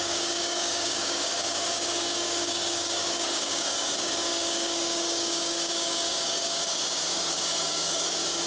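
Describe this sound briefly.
Cook's AC-36 portable bandsaw mill running steadily, its engine and band blade sawing along a large squared cant.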